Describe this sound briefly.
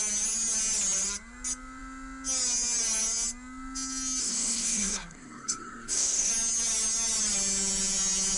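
Cordless rotary tool with a small, worn-down cutting disc cutting into a model part in short passes. The motor's whine dips in pitch each time the disc bites and recovers when it eases off, with a harsh high grinding hiss during each cut, let up briefly several times.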